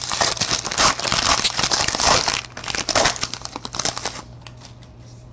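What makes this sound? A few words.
card pack wrapper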